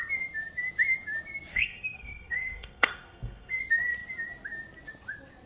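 A man whistling a tune: a run of short, clear notes with a brief break about halfway, when a single sharp click is heard.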